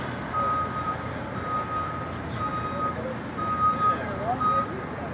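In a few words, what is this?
reversing alarm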